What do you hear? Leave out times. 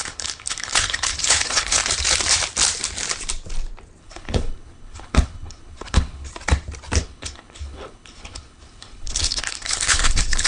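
Football trading card pack wrappers being torn open and crinkled in three long stretches, with sharp clicks and taps of cards and packs being handled in between.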